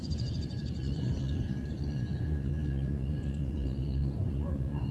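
Outdoor ambience: a steady low rumble of wind on the microphone, with birds chirping faintly in the background and a rapid high trill in the first second.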